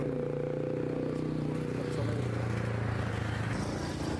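Motorcycle engine running steadily while riding along, its note dropping about two seconds in as it eases off.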